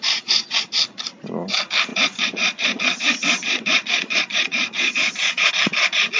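A bare hacksaw blade worked back and forth by hand across the seam of a plastic phone-charger case, quick rasping strokes about six a second with a short break about a second in. It is cutting into the press-fit case to split it open.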